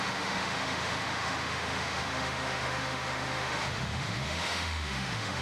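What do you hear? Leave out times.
Toyota Celica's four-cylinder engine running at idle and heard at the exhaust.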